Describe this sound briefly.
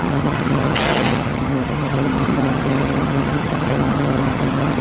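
Coupled JR 211 series and 313 series electric train standing at the platform with a steady low hum.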